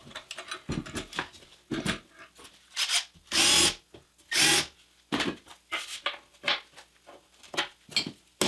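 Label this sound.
cordless drill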